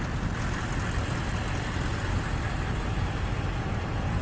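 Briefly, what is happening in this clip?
The 6.5-litre V8 diesel engine of a 1996 Chevrolet C3500 pickup idling steadily.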